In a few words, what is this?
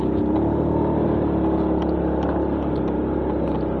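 motor scooter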